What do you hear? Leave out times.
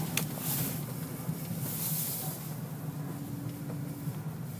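2011 Dodge Charger SE's 3.6-litre V6 running steadily at low revs, heard from inside the cabin while the car is driven slowly through corners.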